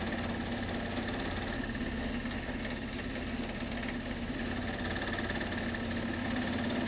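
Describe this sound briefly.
Vertical milling machine running with a steady motor hum.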